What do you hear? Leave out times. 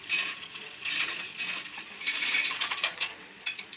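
Dry, skinned split peanuts rattling and clinking as a hand sweeps them off a plate into a pan, in several short clattering bursts.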